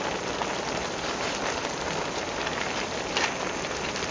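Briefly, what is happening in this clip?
Pork and kimchi stew boiling and sizzling in a cast-iron cauldron lid (sotttukkeong), a steady hiss, with a couple of light clicks of metal tongs against the lid.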